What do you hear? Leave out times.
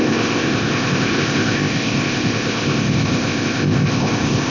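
Steady, even hiss with a faint electrical hum underneath: the recording's background noise floor.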